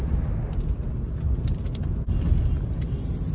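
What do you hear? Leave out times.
Steady low rumble of engine and tyre noise inside the cabin of a car driving along a road.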